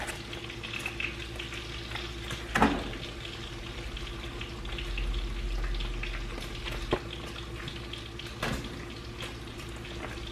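Bacon and Italian sausage frying in skillets: a steady sizzle, broken by a few sharp rustles and clicks as raw sausage is peeled from its plastic-wrapped tray into the hot cast-iron pan.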